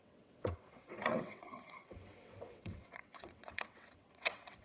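Slime being stretched and squeezed by hand, giving several short clicks and pops, the two sharpest near the end.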